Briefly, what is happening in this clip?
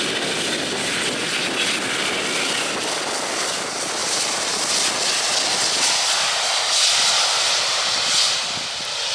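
Boeing 757 twin turbofan jet engines on landing.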